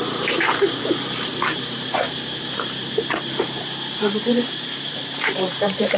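Steady high insect drone with scattered sharp clicks, the loudest a little over three seconds in, and a few short low calls in the second half.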